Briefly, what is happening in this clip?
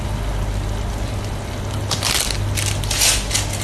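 A pot of leafy greens boiling on a lit gas burner: a steady low hum and hiss with bubbling.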